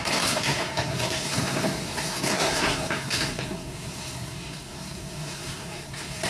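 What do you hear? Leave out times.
Paper and plastic rustling and crinkling as a vinyl wall decal's transfer paper is handled and peeled back, with a few sharper crackles.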